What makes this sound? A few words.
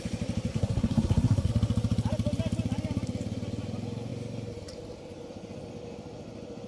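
fishing net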